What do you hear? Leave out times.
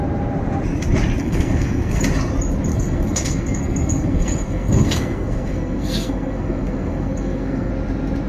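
A moving bus heard from inside the cabin: steady engine and road noise.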